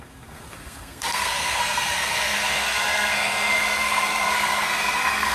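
Heat gun switched on about a second in, then blowing steadily with a faint whine. It is drying freshly applied body putty on a painted steel door.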